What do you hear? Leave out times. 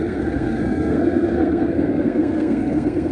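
Longboard cruiser's wheels rolling over asphalt.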